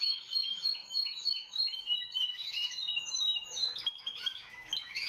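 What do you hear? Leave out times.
Many Timbrado Español canaries singing at once, a dense continuous chorus of overlapping fast trills and rolls.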